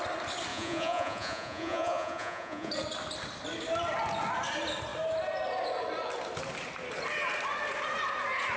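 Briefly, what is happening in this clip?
A basketball bouncing on a hardwood gym floor during play, repeated dribbles and impacts among people's voices in a large echoing hall.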